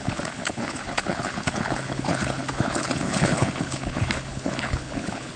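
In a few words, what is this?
horse hooves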